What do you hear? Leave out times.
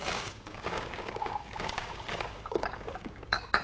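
Busy eating and drinking noises: paper wrappers rustling, with glass bottles and dishes knocking and clinking in quick, irregular clicks.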